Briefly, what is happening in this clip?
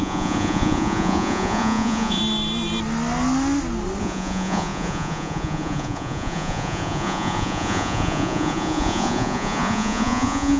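Honda CBR650R inline-four engine heard from the rider's seat, revving up and falling back again and again as it filters through traffic.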